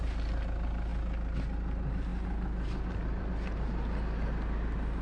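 Steady low rumble of a moving vehicle: engine and road noise with wind on the microphone.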